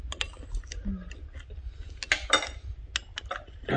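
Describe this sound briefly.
A person chewing a soft tapioca-pearl dessert, with many short wet mouth clicks, and a metal spoon clicking now and then against a glass bowl.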